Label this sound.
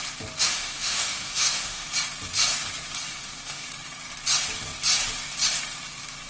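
spatula stirring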